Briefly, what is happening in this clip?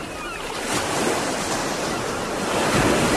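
Ocean surf.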